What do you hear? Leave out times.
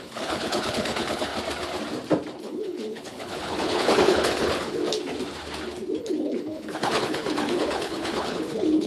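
A flock of domestic pigeons cooing continuously, many birds overlapping.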